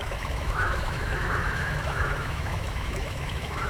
Beselich Niedertiefenbach - night ambience with frogs
frog concert at night, within the village, quite unusual, never heard this here before.
(Sony PCM D50, DPA4060)
Beselich, Germany, 15 May